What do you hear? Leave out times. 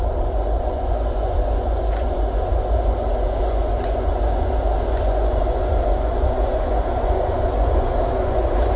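Diesel engines of BNSF EMD SD70MAC locomotives hauling a loaded coal train, approaching from a distance: a steady engine drone with a low rumble that grows steadily louder.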